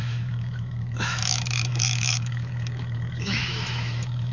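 Boat engine idling with a steady low hum, and two short bursts of hiss over it, about a second in and again near the end.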